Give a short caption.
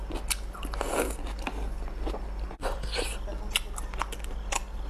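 Close-miked chewing and biting of food from a spicy self-heating hot pot, with crunches and wet mouth sounds in clusters. A steady low hum runs underneath.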